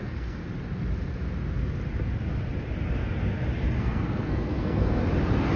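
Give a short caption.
Road traffic on the multi-lane road alongside, mixed with wind rushing over the microphone of a moving bicycle.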